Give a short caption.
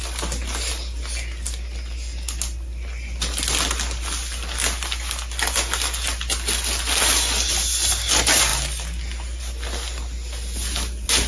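Plastic poly mailer bag crinkling and rustling in short, irregular bursts as it is handled and opened and a folded T-shirt is drawn out of it.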